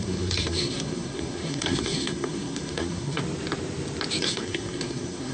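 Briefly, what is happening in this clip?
Small knife mincing raw meat on a miniature wooden cutting board.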